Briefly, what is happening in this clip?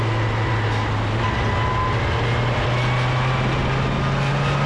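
Engine of an open-wheel single-seat race car running at speed on track, heard onboard over wind and road noise.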